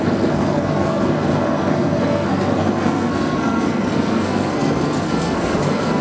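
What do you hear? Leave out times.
Pet-food pellet production machinery running with a steady, loud mechanical noise.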